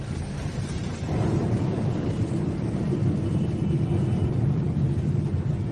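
Steady road noise inside a moving car's cabin, tyres and engine on a rain-soaked road. It grows louder about one and a half seconds in and cuts off abruptly near the end.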